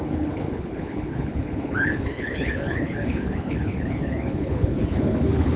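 Steady low outdoor rumble of wind on the microphone and distant road traffic. Faint high squeaky calls come in about two seconds in.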